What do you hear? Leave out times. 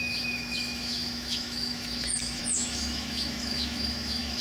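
A steady, high insect chorus over a low steady hum.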